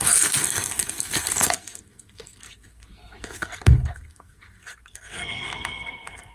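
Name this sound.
plastic wrapping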